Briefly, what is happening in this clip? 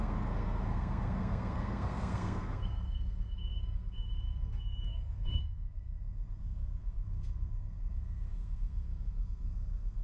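Siemens Desiro Class 642 diesel railcar idling, a steady low engine drone under a broad rushing noise.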